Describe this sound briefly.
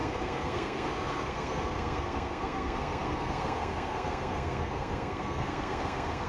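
Seibu 6000 series electric train running at speed, heard from inside the car.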